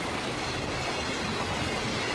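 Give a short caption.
A level-crossing warning bell rings steadily while an EF210 electric locomotive approaches.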